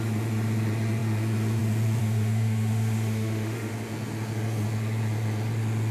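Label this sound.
thermal fogger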